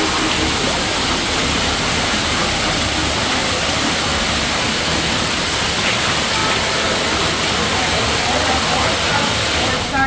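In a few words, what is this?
fountain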